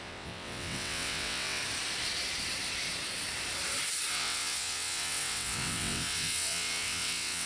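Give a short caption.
Steam locomotive letting off steam.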